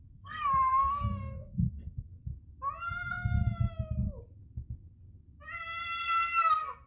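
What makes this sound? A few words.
cat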